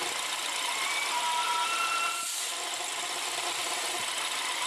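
BMW F10 528 engine idling with a whistle, the sound of air being sucked into the crankcase because the diaphragm of the crankcase-ventilation separator (pressure control valve) is torn and intake-manifold vacuum pulls on the crankcase. The whistle jumps between several pitches and comes and goes, strongest from about one to two and a half seconds in, over a steady hiss; it is a severe case.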